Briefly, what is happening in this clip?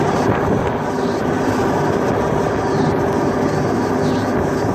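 Pilot boat's diesel engines running steadily alongside a container ship: a loud, constant machinery drone with a steady hum over a rushing wash.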